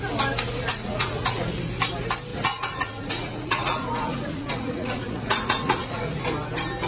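Fried rice sizzling on a steel teppanyaki griddle while metal spatulas scrape and clack against the hot plate in a quick, irregular clatter.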